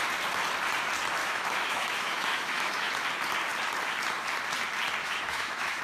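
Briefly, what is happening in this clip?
Loud, steady applause from an audience, many people clapping at once.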